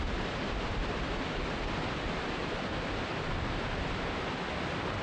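Steady rushing of a mountain creek in the rocky gorge below, with some low wind rumble on the microphone.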